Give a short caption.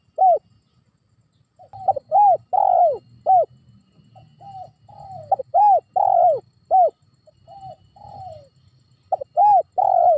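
Spotted dove cooing.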